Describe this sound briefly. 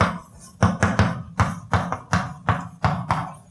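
Chalk writing on a blackboard: a quick, uneven run of sharp taps as each letter is struck and stroked out, with a few short pauses between words.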